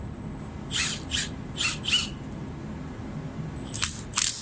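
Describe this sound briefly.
Cordless drill run in short bursts against metal, each burst a brief high-pitched screech: four in quick succession.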